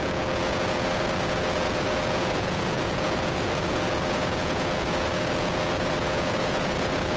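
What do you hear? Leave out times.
Bajaj Pulsar RS200's single-cylinder engine held at high revs, flat out near its top speed.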